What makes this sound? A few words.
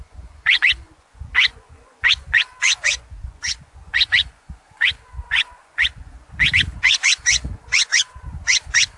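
bulbul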